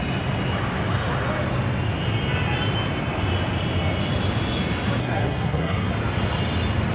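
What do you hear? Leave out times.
Steady rumble of vehicle traffic.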